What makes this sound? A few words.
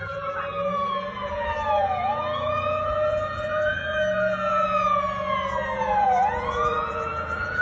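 siren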